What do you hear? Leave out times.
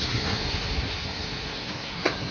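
Steady rain hissing, with a few single drops ticking close by.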